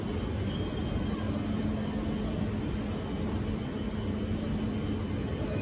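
Busy railway station concourse ambience: a steady low rumble with a constant hum, no distinct single event.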